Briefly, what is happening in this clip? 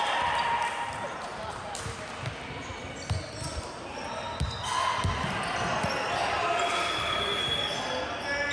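Volleyball players' voices calling and talking, echoing in a large sports hall, with a few sharp thuds of the ball being hit or bounced on the court.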